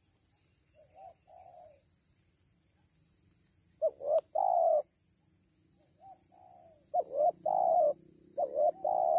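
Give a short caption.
Spotted doves cooing.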